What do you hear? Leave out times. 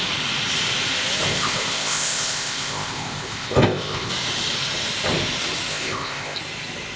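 Victorian Railways R class steam locomotive blowing off steam.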